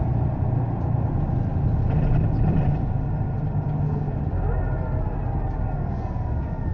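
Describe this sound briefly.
Setra S 315 NF city bus driving, heard on board.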